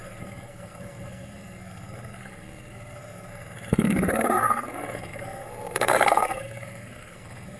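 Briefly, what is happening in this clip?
Underwater audio.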